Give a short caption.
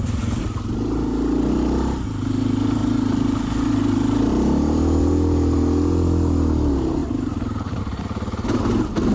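Kawasaki KLX dirt bike's single-cylinder four-stroke engine running while being ridden over a rough dirt trail. The engine pitch rises and falls as the throttle is worked.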